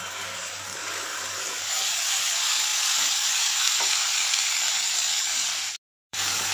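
Ground gravy puree sizzling in hot oil and spices in a kadai as it is poured in and stirred with a silicone spatula: a steady hiss that grows louder about two seconds in and cuts out for a moment near the end.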